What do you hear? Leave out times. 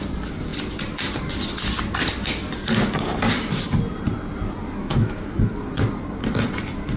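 A deck of tarot cards being shuffled and handled: quiet, irregular clicks and slides of card against card.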